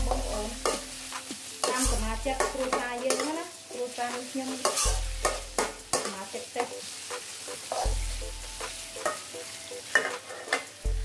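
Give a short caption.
Sliced pork liver and garlic sizzling in a hot wok with pork fat, stirred and turned with a metal spatula that clacks and scrapes against the pan many times.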